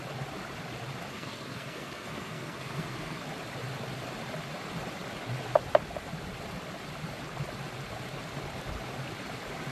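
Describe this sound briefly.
Shallow rocky stream running steadily.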